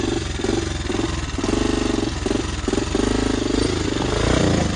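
Dirt bike engine running at low revs as the bike is eased down a steep, rocky slope, its note coming and going in short bursts of throttle.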